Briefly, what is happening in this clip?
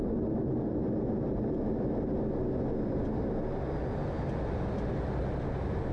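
Aircraft engines and cockpit noise during a roll along a runway.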